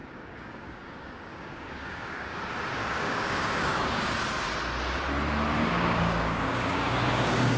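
Cars passing close by on a road: tyre and road noise swells and fades twice, and from about halfway a car engine can be heard running with a steady low drone as a car pulls away.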